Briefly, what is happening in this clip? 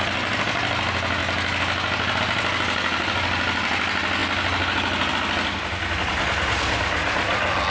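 John Deere G's two-cylinder engine idling steadily while the tractor is hitched to the pulling sled, waiting for its pull.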